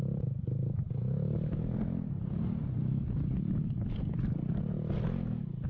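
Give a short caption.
Gearless scooter's small engine running steadily during stunt riding on dirt, with clatter.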